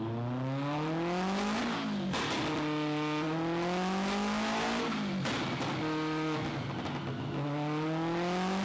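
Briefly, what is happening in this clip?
Nissan GT-R's twin-turbo V6 running on a chassis dynamometer.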